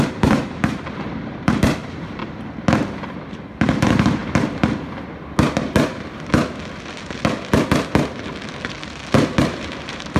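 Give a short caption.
Aerial fireworks display.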